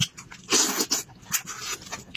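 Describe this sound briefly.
Close-miked eating: wet, irregular chewing, lip-smacking and mouth clicks as meat is chewed with the mouth open.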